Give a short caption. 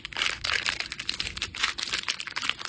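Plastic lollipop wrapper crinkling and tearing as it is peeled off by hand.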